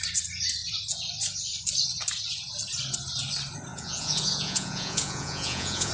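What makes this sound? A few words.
birds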